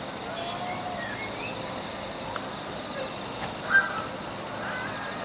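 Steady high-pitched chirring of night insects, with scattered faint short calls and one brief, louder sharp sound about three and a half seconds in.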